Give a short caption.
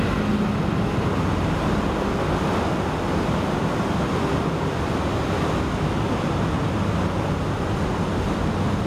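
Loud, steady machinery drone inside a car ferry's enclosed vehicle deck: the ship's engines and deck ventilation.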